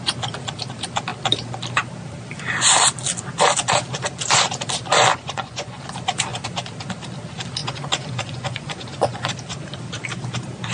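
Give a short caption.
Close-up mukbang eating of spicy noodle soup: wet chewing and mouth clicks throughout, with louder bursts of noodles being slurped several times.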